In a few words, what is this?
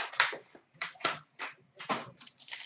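foil wrapper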